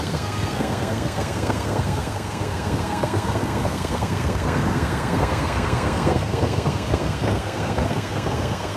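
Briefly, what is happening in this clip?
Busy city road traffic: the steady rumble of truck, auto-rickshaw, car and motorcycle engines and tyres, with a few short horn toots.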